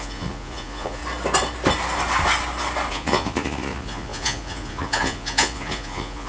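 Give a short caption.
Poodle puppy nosing plastic balls about in a metal muffin tin: irregular clatters and knocks of balls against the tin and of the tin on the floor, a dozen or so.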